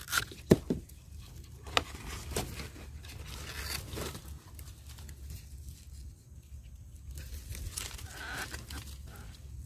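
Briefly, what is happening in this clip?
Sweet taro stalks being cut through at their base with a blade: a series of separate crunching, tearing cuts at irregular intervals.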